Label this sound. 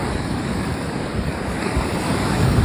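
ocean waves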